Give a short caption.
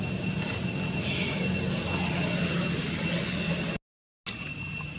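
Steady outdoor ambience.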